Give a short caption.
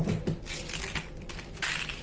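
Small plastic bead containers being handled: screw caps twisted and clicked, and jars knocked and set down against one another on a table, an irregular run of sharp clicks and knocks with brief rustling.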